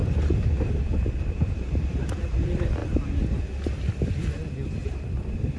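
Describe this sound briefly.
A vehicle driving on a rough unpaved gravel road, heard from inside the cabin: a steady low road and engine rumble with frequent small knocks and rattles from the bumps, and wind buffeting the microphone at the open window.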